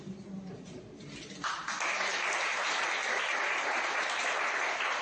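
Audience applauding, a crowd of hands clapping that starts suddenly about one and a half seconds in and holds steady.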